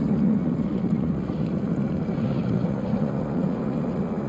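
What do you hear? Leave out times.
Electric motor and gearbox of a 1/12-scale MN86K G500 RC car running steadily with a whine while it drives off-road.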